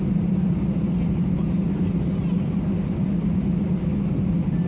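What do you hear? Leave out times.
Steady cabin noise of a jet airliner taxiing, heard from inside the cabin.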